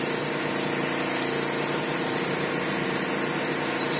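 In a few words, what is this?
motor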